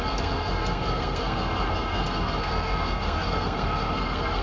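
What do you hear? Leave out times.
Canadian National diesel-electric locomotives idling in a steady drone, with several held tones over the engine rumble.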